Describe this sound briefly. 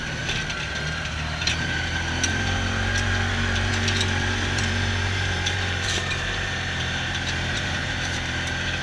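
Yamaha Rhino side-by-side UTV's engine running steadily under way, with scattered clicks and rattles from the vehicle and a steady high whine alongside.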